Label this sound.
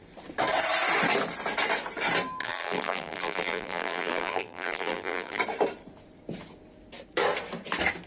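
demolition rubble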